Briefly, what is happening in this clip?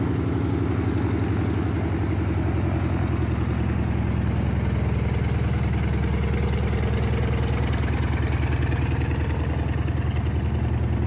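Douglas SBD Dauntless's Wright R-1820 Cyclone nine-cylinder radial engine running steadily at low power while the plane taxis, with its propeller turning.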